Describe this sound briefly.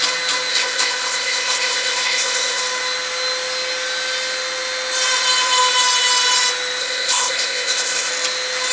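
Handheld rotary tool running with a steady high whine, its small bit grinding metal at the joint of a steel machete blade and its brass ferrule. It bites harder in three louder rasping spells, with fine rapid chatter between them.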